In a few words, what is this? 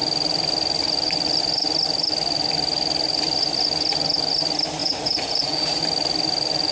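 insect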